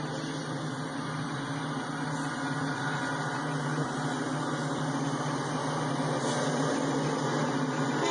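A steady engine idling with a low hum. Near the end a sustained chord of several steady tones starts.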